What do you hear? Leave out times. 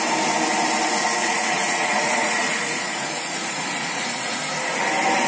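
Large vertical band saw cutting lengthwise through a big log.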